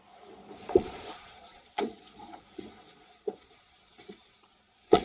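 Scattered clicks and knocks from hands working a tool among the wiring of an alarm control panel, with a brief rustle; the loudest knocks come about a second in and near the end.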